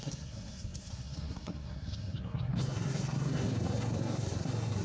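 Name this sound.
engine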